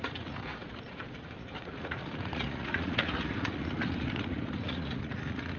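Steady road and wind noise from a two-wheeler riding along a paved road, with a low steady hum and scattered light clicks and rattles. It grows a little louder about two and a half seconds in.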